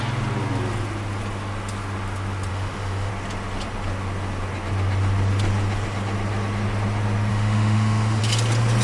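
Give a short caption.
Turbocharged Nissan Micra engine heard from inside the cabin while lapping a track.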